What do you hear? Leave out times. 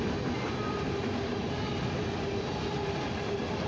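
Empty steel coal gondolas of a freight train rolling past close by. Their wheels on the rails make a steady, loud noise with a constant tone running through it.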